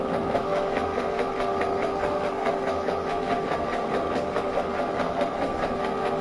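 Electric domestic sewing machine running at a steady, fairly fast speed, sewing a straight seam: a motor hum with an even, rapid rhythm of needle strokes.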